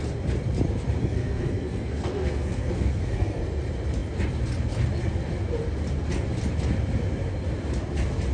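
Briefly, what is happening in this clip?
TasRail freight train wagons rolling past at about 30 km/h, a heavy low rumble with wheels clicking over rail joints.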